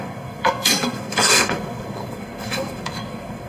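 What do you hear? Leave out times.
Plastic spatula scraping and knocking against a frying pan while glazed fried tofu cubes are scooped out of the sauce: a handful of short scrapes and clacks.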